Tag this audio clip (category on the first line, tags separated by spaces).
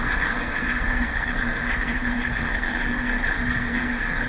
Soundscapes > Nature
soundscape phenological-recording modified-soundscape field-recording alice-holt-forest data-to-sound natural-soundscape nature Dendrophone artistic-intervention weather-data sound-installation raspberry-pi